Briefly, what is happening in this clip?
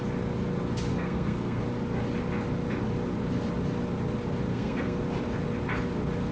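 Front-loading clothes dryer running with a load of laundry tumbling in the drum: a steady low rumble with an even hum. Light taps and clicks come scattered through it.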